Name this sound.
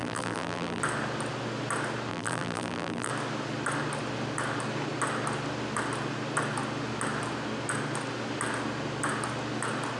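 table tennis ball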